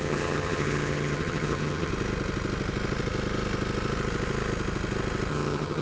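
Yamaha WR250F dirt bike's single-cylinder four-stroke engine running steadily while riding along a dirt track, heard from a camera mounted on the handlebars, with a hiss of wind and tyre noise underneath.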